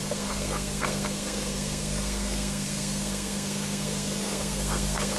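A few faint clicks and scrapes of a sharp knife cutting a round groove into a soft piece of rubber shoe sole, about half a second in and again around four and a half seconds in, over a steady low hum and hiss.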